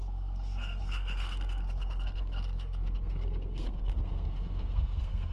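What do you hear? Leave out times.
Large-scale garden-railway train running along the track: a steady low rumble with a few scattered clicks.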